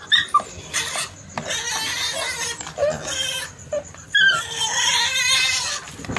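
Hungry pig squealing at feeding time: short, high squeals near the start and again about two-thirds through, with longer rough squealing between.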